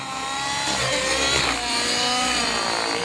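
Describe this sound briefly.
Radio-controlled helicopter's motor and rotors running hard through aerobatics, the whine rising and falling in pitch again and again as the blades are loaded and unloaded.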